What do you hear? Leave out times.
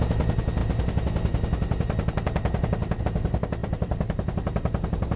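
UH-1 Huey helicopter's two-bladed main rotor beating in flight, a rapid steady chop with engine and wind noise, heard inside the cabin with the side door open.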